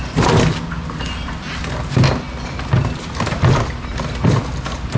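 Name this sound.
scooter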